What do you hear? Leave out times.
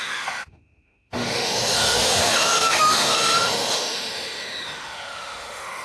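Circular saw cutting through wooden boards in three runs.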